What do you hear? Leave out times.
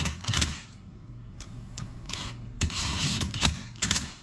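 Bolts on a small engine's cover being run down with a ratcheting driver: three short bursts of rapid ratchet clicking, the last one sharpest.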